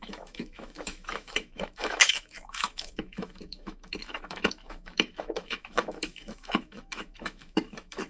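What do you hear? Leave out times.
A person chewing a mouthful of spicy braised seafood right at a close microphone: many quick, irregular wet clicks.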